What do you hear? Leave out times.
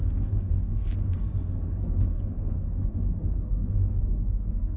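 Car driving along, heard from inside the cabin: a steady low rumble of engine and road noise, with a few light clicks.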